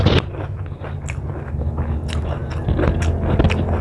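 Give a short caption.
A person chewing crunchy food close to the microphone.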